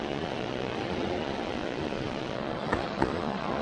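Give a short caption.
Steady rushing noise.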